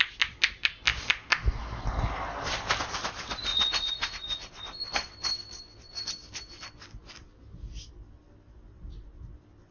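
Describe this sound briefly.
Head-tapping massage.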